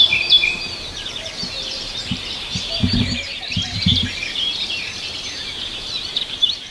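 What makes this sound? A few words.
songbird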